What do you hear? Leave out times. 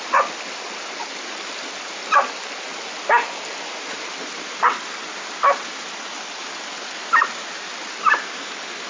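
A dog giving short, high yips, one at a time and irregularly spaced, about twenty in all, over a steady low hiss.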